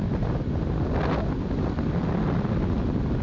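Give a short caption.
Dual-sport motorcycle engine running steadily with wind buffeting the microphone.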